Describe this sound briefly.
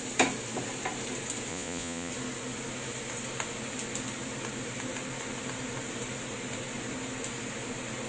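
Chopped garlic sizzling in hot olive oil in a nonstick frying pan.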